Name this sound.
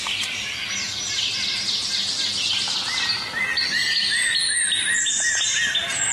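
songbird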